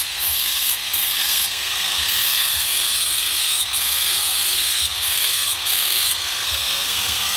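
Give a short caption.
Handheld angle grinder grinding the edges of forged steel knife blades: a steady high motor whine whose pitch wavers as the disc bites into the steel.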